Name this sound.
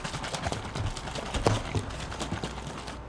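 water bottle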